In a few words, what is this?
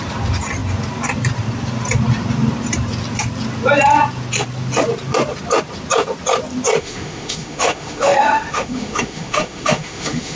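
scissors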